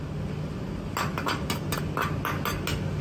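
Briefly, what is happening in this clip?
Metal ladle scraping and clanging against a large 60 cm black wok in quick clusters of strikes as fried rice is scooped out of it onto a platter.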